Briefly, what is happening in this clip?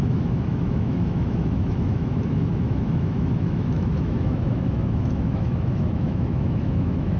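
Steady low rumble of an Airbus A350 airliner heard from inside the cabin: engine and airflow noise holding at an even level.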